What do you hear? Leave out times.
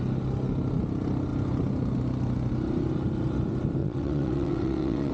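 Motorcycle engine heard from the bike as it is ridden round a track, the revs climbing and dropping again and again with throttle and gear changes through the corners.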